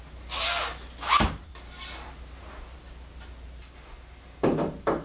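Sections of a telescoping water-fed pole sliding apart with a brief rasping rub, and a sharp knock about one and a half seconds in as a section is set down. Two more short rubs near the end.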